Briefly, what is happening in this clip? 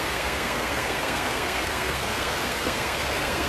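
A steady, even rushing noise with a low rumble beneath it, holding the same level throughout with no swells or breaks.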